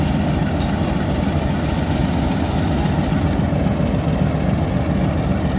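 Pakistan Railways HBU-20 diesel locomotive's engine idling with a steady low rumble.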